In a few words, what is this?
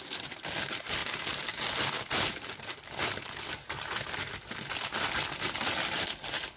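plastic bag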